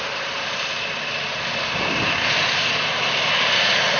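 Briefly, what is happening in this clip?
John Deere 9630T track tractor's 13.5-litre turbocharged six-cylinder diesel running steadily under load while pulling a high-speed tillage disk.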